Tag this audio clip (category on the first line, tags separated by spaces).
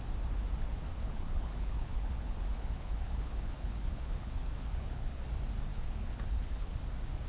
Soundscapes > Nature
alice-holt-forest artistic-intervention Dendrophone phenological-recording sound-installation weather-data